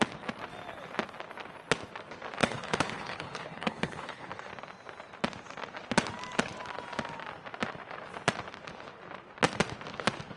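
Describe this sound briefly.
Aerial fireworks shells bursting in a display.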